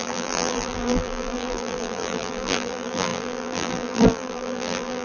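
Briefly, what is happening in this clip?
Honeybees buzzing around an opened hive in a steady hum. Scattered knocks and rustles come from hive boxes and covers being handled.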